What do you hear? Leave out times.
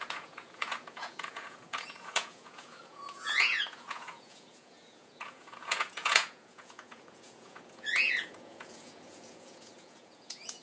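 Female red-sided Eclectus parrot working a plastic foraging toy.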